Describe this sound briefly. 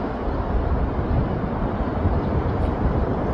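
Steady rushing beach wind and surf, with a low rumble on the microphone.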